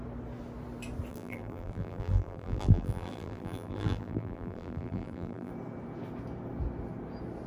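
Scattered dull knocks and rubbing from a metal microphone boom arm and its desk clamp being handled and fitted to a desk, the loudest knock about two and a half seconds in.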